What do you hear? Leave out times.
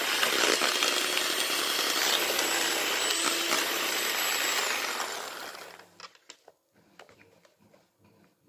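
Miyako electric hand mixer whipping thick margarine buttercream in a plastic bowl until smooth.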